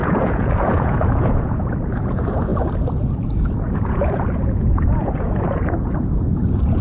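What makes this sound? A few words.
sea water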